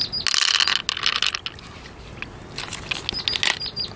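Pearls dropped by hand into an open giant mussel shell, clicking and clattering against the shell and each other in a quick cluster about half a second in. A second run of clicks comes near the end as the shell full of pearls is handled.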